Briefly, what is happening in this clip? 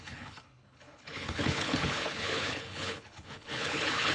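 Plastic milk crate scraped and slid along a rough wooden shelf board. There are two long rounds of scraping.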